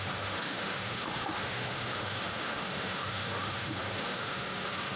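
Grated papaya and jaggery mixture sizzling in a kadhai as a spatula stirs it, with a few soft scrapes against the pan.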